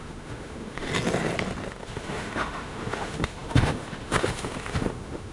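A flying insect buzzing faintly, with scuffs and footsteps on gravelly dirt, loudest in the second half.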